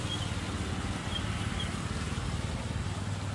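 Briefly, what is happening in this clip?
Street traffic on a wet road: a steady low rumble of passing car and motorbike engines with tyre noise.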